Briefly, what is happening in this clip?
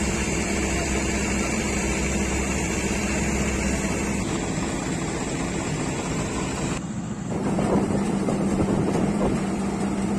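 Mahindra Novo 755 DI tractor-mounted rice combine harvester running under load, a steady engine and threshing drone. A rustling noise swells up several times over it.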